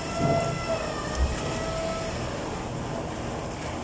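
A rooster crowing once: one long, steady-pitched call over the first two seconds that falls a little as it ends. A dull low thump comes about one and a half seconds in, over the soft sounds of wet cloth being handled.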